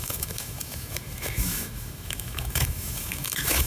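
Thick butter slime stretched and pulled apart by hand, with faint scattered clicks and crackles as it tears, growing busier near the end.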